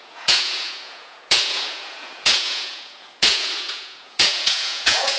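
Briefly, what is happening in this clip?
Kendo sparring.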